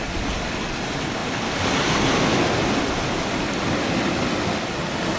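Surf washing over a rocky limestone shoreline, with one wave breaking louder about two seconds in.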